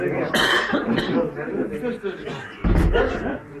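Men's voices talking and murmuring, with a cough and, about three seconds in, a loud dull thump close to the microphone.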